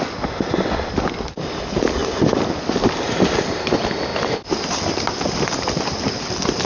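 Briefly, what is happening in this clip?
Footsteps crunching irregularly through leaf litter and twigs on a forest floor, over a steady high insect drone.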